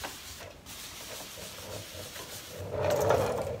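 Paintbrush scrubbing and blending chalk paint on a wooden dresser, a soft rubbing of bristles against the wood, louder near the end.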